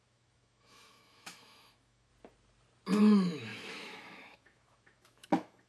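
A man's wordless vocal reaction: a soft breathy exhale, then a loud groan falling in pitch about two and a half seconds in. A few short clicks follow near the end.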